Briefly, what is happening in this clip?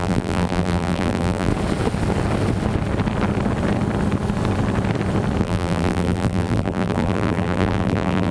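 FPV quadcopter's electric motors and propellers running at a steady hum, heard from the onboard camera, with wind rushing over the microphone.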